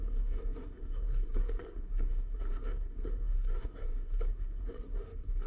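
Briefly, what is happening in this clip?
Wind buffeting and road rumble picked up by a camera riding on a moving bicycle along a tarmac lane.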